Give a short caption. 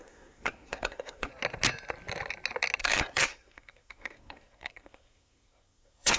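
Carbine gunshots, single cracks and quick doubles, irregularly spaced.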